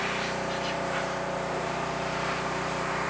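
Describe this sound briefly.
Pressure washer running steadily, its motor's even hum under the hiss of the high-pressure water jet blasting a transmission case.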